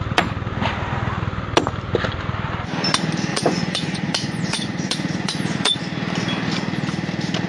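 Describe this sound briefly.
Hammer striking a hand-held steel chisel against a stone slab, cutting a hole for splitting wedges.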